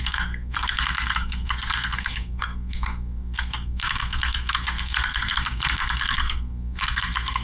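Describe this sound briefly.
Typing on a GMMK mechanical keyboard fitted with clicky Kailh Bronze (thick gold) speed switches and pudding keycaps.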